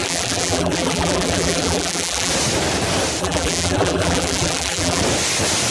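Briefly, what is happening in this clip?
A row of fireworks boxes firing together: a dense, continuous rapid crackle of shots and bangs.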